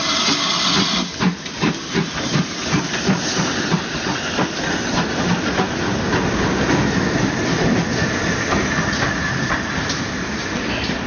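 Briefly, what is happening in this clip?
GWR 2800 class 2-8-0 steam locomotive No. 2807 blowing off steam.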